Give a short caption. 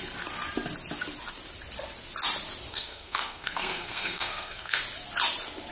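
Close-up eating sounds.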